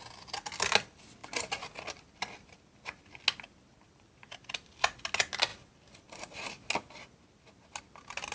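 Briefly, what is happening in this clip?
Decorative-edge craft scissors cutting the edge of a paper cover: runs of short crisp snips and paper rustling, with brief pauses between cuts.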